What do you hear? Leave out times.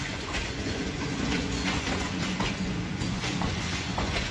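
Pakistan Railways passenger coaches rolling past on the adjacent track: a steady rumble with the wheels clicking over the rail joints.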